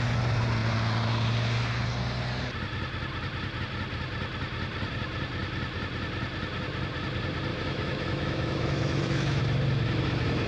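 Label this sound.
motorcycle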